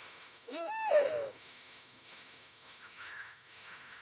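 A drawn-out animal cry about a second in, rising then falling in pitch, with fainter short calls a couple of seconds later, over a steady high insect hum.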